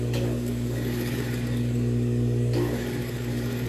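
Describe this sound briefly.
Industrial straight-stitch sewing machine running, its motor humming steadily as it sews a long gathering stitch along a folded fabric ruffle strip, the machine set to its longest stitch.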